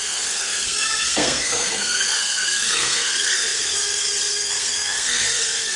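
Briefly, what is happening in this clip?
Toy RC quadcopter drone in flight: its small electric motors and propellers give a high-pitched whine whose pitch wavers up and down as the throttle changes.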